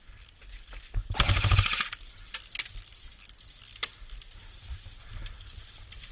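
Airsoft Thompson submachine gun firing one short full-auto burst, a rapid chatter of shots lasting under a second, about a second in. Scattered light clicks and knocks of gear handling follow.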